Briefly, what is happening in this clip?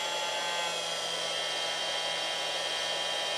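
Makita XMT04 brushless cordless oscillating multi-tool switched on and running with no load, a steady buzz whose pitch drops in several steps as the speed dial is turned down.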